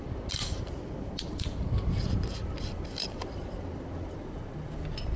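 A few short, sharp clicks over a low steady background: the loudest about half a second in, two close together around a second and a half, and fainter ticks later.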